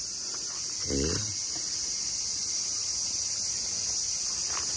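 Steady, high-pitched shrilling of an insect chorus in summer woodland, with a short low voice-like sound about a second in and a brief dropout near the end.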